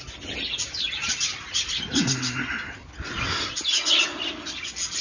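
Many small caged aviary birds chirping: a dense run of short, high-pitched calls.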